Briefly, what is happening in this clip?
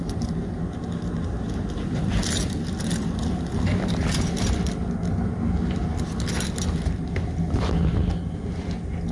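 Keys jangling in bursts as a person walks across a carpeted room.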